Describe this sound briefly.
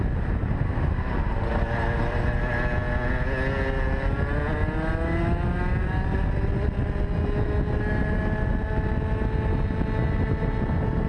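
Rotax Max 125cc two-stroke kart engine at racing speed, heard onboard.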